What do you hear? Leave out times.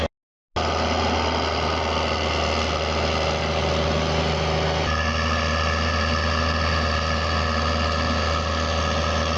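New Holland T7040 tractor's six-cylinder diesel engine running steadily under load while pulling a seed drill, a constant low drone.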